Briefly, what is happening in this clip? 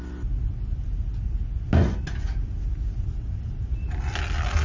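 Small metal parts being handled on a workbench.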